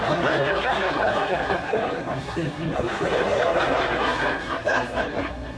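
Comedy club audience laughing together, fading near the end.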